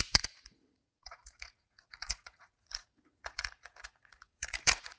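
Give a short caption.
Scattered clicks, clinks and knocks of metal timing-chain parts and hand tools being handled as the right-bank secondary chain and its guide are worked into place on a GM 3.6L V6. A few sharper knocks stand out.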